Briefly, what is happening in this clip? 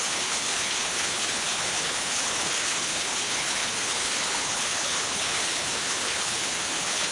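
Steady, loud rushing hiss of airflow over a camera mounted on a jet trainer's wing in flight.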